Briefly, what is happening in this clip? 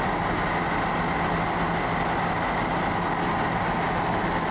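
Helicopter in flight heard from inside the cabin: the steady, loud drone of the turbine engine and rotors.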